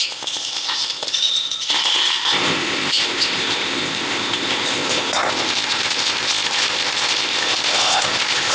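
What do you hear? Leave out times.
Kitchen work.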